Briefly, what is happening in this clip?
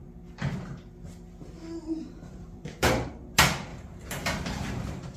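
Tool boxes and tools being handled and set down.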